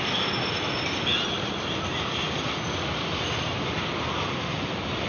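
Fairground dragon train ride running along its steel track: a steady rolling din, with a brief louder knock about one and a half seconds in.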